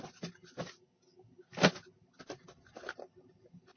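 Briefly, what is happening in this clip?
Light clicks and taps of wooden popsicle sticks being handled, pressed together and set down on a wooden tabletop.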